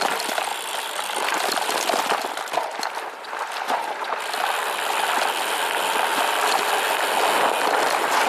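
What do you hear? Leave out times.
SCOTT Addict Gravel 10 gravel bike descending a rocky dirt road: steady crunching and scrabbling of the tyres over gravel and rocks, with many sharp clicks and rattles as the bike jolts over bumps.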